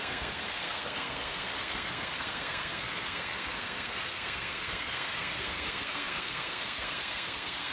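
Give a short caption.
Steady rushing and splashing of a small waterfall pouring into a rocky pool.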